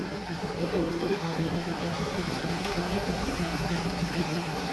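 State Railway of Thailand diesel railcar passing slowly and very close, its engine running with a steady low drone.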